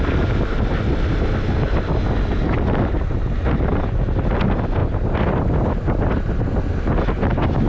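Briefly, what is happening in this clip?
Wind buffeting the camera microphone over the running single-cylinder engine of a Honda XRE 300 motorcycle at road speed.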